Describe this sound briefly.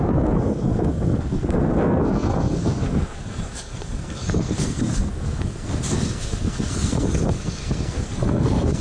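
Wind buffeting the microphone: a heavy, uneven rumble that rises and falls in gusts.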